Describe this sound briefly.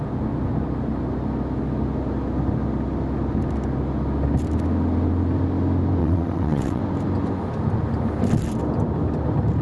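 Volkswagen Golf 6 GTI Edition 35 on the move, heard from inside the cabin: the 2.0-litre turbocharged four-cylinder running under steady road and tyre noise.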